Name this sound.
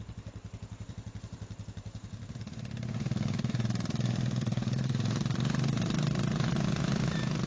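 engine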